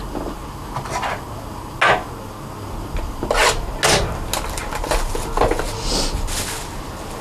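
A sealed hobby box of trading cards being unwrapped and opened by hand: scattered crinkles and clicks of wrapper and cardboard, with one sharper snap a little over one and a half seconds in.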